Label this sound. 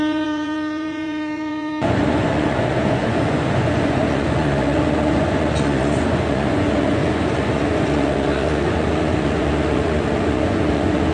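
train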